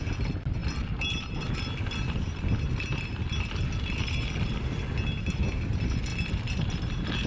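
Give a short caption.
A mountain bike ridden fast down a dry, dusty dirt singletrack: a continuous rumble of tyres over loose dirt and wind across the bar-mounted camera, with the bike's chain and parts rattling and clinking over the bumps.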